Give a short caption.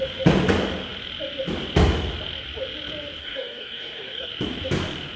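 Boxing gloves landing during sparring: a scattered series of sharp punch impacts.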